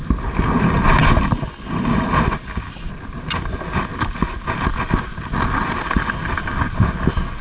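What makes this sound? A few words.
wind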